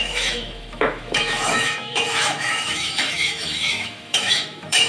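Spatula stirring and scraping curry in a black kadai (wok), with metal clanks against the pan. There is a sharp knock about a second in and another near the end.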